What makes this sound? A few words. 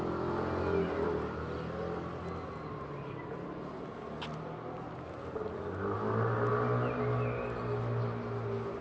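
vehicle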